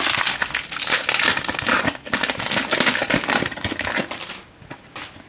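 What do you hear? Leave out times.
Plastic wrapper of a Topps Match Attax trading-card pack crinkling as it is torn open and handled.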